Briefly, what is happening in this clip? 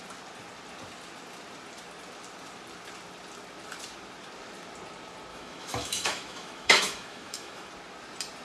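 A metal baking sheet being taken out of the oven and set down on a glass stovetop.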